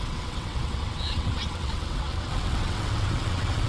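Motorboat engine running steadily at speed, with the rushing hiss of the boat's wake along the hull.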